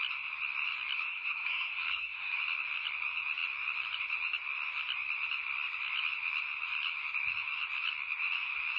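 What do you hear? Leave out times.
A dense, steady chorus of many frogs calling at once, a continuous pulsing trill with no pauses.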